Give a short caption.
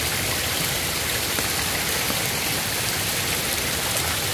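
Steady rush of water, an even hiss with no breaks.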